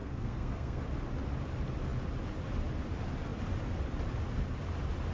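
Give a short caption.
Steady rushing noise of a waterfall, with wind buffeting the microphone as a rough, low rumble.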